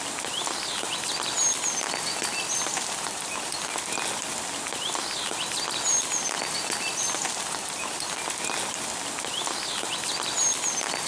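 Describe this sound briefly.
Steady rain falling on a pond, with many sharp, irregular ticks of drops and faint high chirps now and then.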